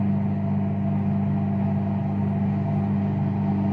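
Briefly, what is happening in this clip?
Hoover All In One washer-dryer running with a steady, even hum while its drum turns slowly full of foam. The sound goes with sudslock, where the machine holds back from a fast spin because of too many suds.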